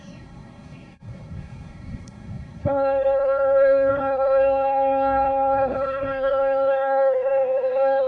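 Bastø car ferry's horn sounding one long, steady blast of about five and a half seconds, starting abruptly about three seconds in. It is a fog signal from the ferry as it approaches the harbour unseen in thick fog. Before the blast there is only a quiet background of wind and water.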